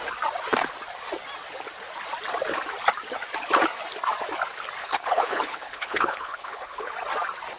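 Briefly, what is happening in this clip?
Water splashing and sloshing, with a steady wash of water noise broken by many sudden sharp splashes.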